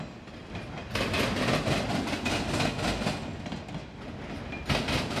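Enclosed autorack freight cars rolling past, their steel wheels clacking rhythmically over rail joints, with brief lulls in the clatter at the start and about three and a half seconds in.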